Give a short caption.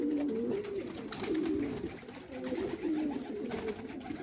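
A flock of domestic pigeons cooing together in a continuous, overlapping chorus, with a few short sharp flaps of wings as birds take off.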